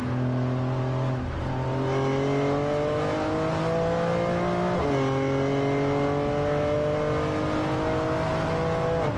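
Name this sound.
car engine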